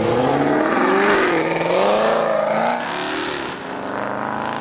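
Chevrolet Camaro engine revving, its pitch climbing and dropping several times, then easing off after about three seconds.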